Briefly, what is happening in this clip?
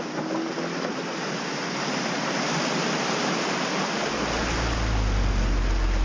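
Jeep Cherokee Trailhawk ploughing through a deep, muddy water hole, its engine revving up and down while water and mud slosh and splash around the wheels. It grows louder as it comes close.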